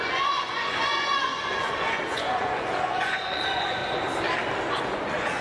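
Voices of players and people at the field shouting and calling out, echoing in a large indoor sports hall, with a few scattered knocks in the background.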